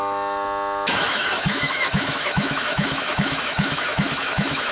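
Peugeot 1.6 THP turbo petrol engine being cranked by its starter motor, with regular low compression pulses about four times a second, for a compression test on the fourth cylinder. The gauge reads 12 kg/cm². A steady buzzing tone runs for about the first second, before the cranking starts.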